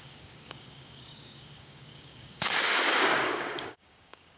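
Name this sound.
revolver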